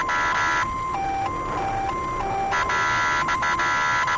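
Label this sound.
siren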